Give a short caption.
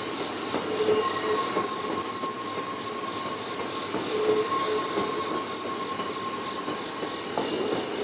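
Coupled E2 and E3 series Shinkansen sets rolling past at depot speed, their wheels squealing on the rails in several high, steady pitches that come and go and overlap, over a steady rumble of wheels on track.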